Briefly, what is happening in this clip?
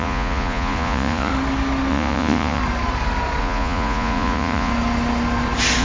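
Heavy diesel dump truck engines running.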